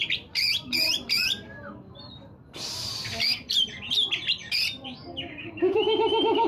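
Oriental magpie-robin (kacer) singing: bursts of rapid, sharp whistled and scratchy notes, a short harsh rasp about two and a half seconds in, and a lower, fast-warbling rattle near the end.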